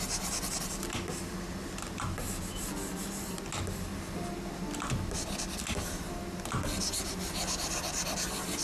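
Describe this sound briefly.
Pen stylus scratching across a graphics tablet, with irregular sharp clicks scattered throughout, over a faint steady hum.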